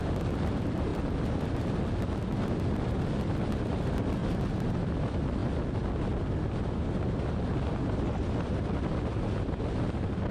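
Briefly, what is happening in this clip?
Wind and road noise from a moving car.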